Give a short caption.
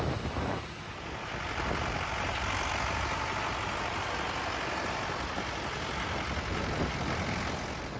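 A JCB 3DX backhoe loader's diesel engine driving on a road, with tyre noise.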